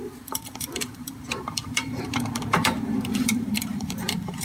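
Drum brake hold-down spring tool pressing and turning the spring cup onto its pin on the backing plate: a scatter of small metallic clicks and ticks, with one sharper click a little under three seconds in, as the cup is pushed down to catch. A steady low hum runs underneath.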